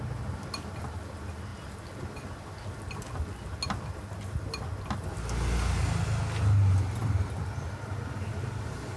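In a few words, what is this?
utensils on bowls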